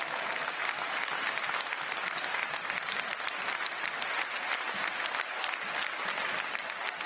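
Large football stadium crowd applauding steadily, with individual claps sharp and close amid the dense clapping.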